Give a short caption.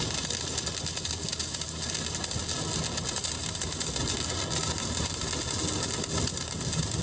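CO2 MIG welding arc crackling steadily and without a break as the first (root) pass of a vertical-up weld is run.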